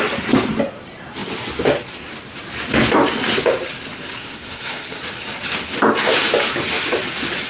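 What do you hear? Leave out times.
Unboxing a mixer grinder: a cardboard box being opened and a clear plastic bag rustling and crinkling as the motor base is lifted out and unwrapped, with a few sharp knocks of the packaging and the base against the table.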